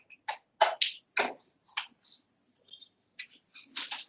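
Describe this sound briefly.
An irregular series of about twenty sharp clicks and taps.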